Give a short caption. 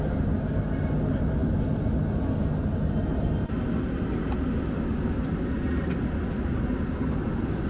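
Steady engine and airflow noise inside the cabin of an Embraer E190-E2 jet airliner in cruise, a low drone with a constant hum.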